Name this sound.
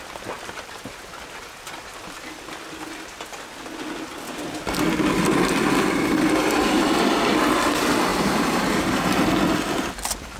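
wood fire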